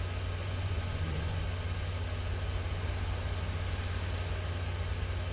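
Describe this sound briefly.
Steady low electrical hum, strongest near 100 Hz, with a faint hiss behind it.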